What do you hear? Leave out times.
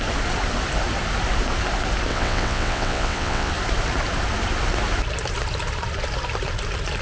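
Steady rush of creek water with rain falling.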